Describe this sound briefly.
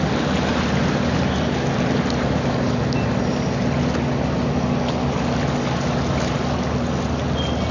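A tour boat's motor runs steadily at cruising speed with a low, even hum, while water rushes and splashes along the hull.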